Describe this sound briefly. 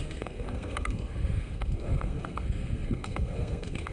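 Mountain bike riding fast down a dirt singletrack: a low rumble of tyre and wind noise that swells and fades, with frequent sharp clicks and rattles from the bike jolting over bumps.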